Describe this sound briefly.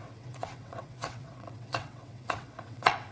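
Cleaver shredding carrot slices into thin strips on a plastic cutting board.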